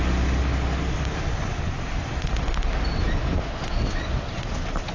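Lorry's diesel engine and road noise heard inside the cab while driving, its low drone easing about two seconds in, with a few light clicks a little later.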